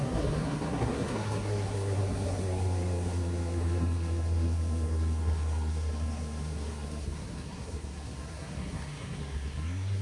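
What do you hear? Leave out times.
A bass boat's engine running under way, with wind buffeting the microphone.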